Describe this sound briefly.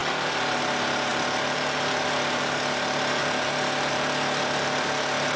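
2200-watt Quiet Power Technology inverter generator's engine running steadily.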